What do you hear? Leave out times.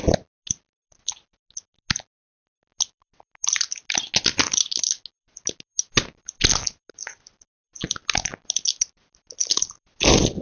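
Workshop handling noise: hand tools and a cordless brad nailer being picked up, moved and set down on a wooden workbench, giving scattered clicks, knocks and short scrapes.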